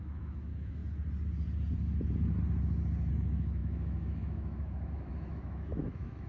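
Low rumble of a passing vehicle with a steady low hum in it, swelling to its loudest about two and a half seconds in and then slowly fading.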